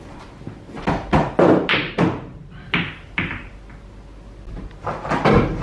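Pool balls struck with a cue, knocking together and thudding against the table: a run of sharp clacks and thuds in two bunches, one about a second in and another near the end.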